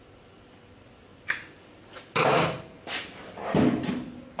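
Tools being rummaged in a tool drawer: a faint click about one and a half seconds in, then two louder metallic clattering knocks about two and a half and nearly four seconds in.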